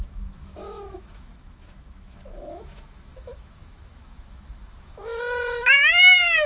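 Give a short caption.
Kitten meowing: a few faint short mews.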